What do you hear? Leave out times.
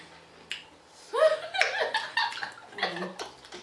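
Crunching of barbecue potato chips being bitten and chewed, a scatter of short sharp crackles.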